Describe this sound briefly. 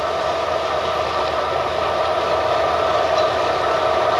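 HŽ electric locomotive approaching on the line, a steady hum with several tones that grows gradually louder as it nears.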